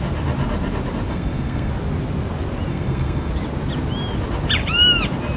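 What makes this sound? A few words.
animal call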